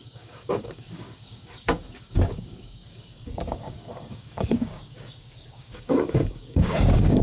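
Scattered light clicks and knocks of hands handling wiring and fittings, with a louder scraping rustle lasting about a second near the end.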